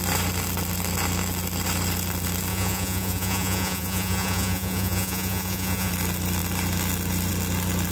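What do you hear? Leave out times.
Self-shielded flux-cored arc welding with Lincoln NR-233 wire, laying a horizontal pass on a steel column splice.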